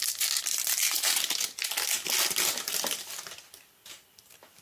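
Foil wrapper of a Pokémon trading card booster pack crinkling quickly as it is handled and opened, dying away about three and a half seconds in.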